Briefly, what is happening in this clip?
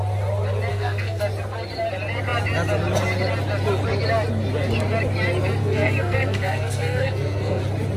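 Dense crowd babble of a busy night street market: many overlapping voices, none standing out, over a steady low hum.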